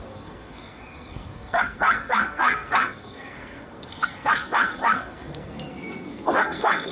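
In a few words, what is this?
squirrel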